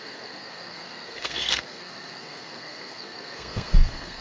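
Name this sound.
footsteps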